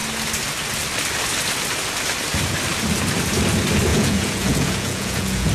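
Heavy tropical rain pouring down steadily, with a low rolling rumble of thunder coming in about two and a half seconds in and continuing.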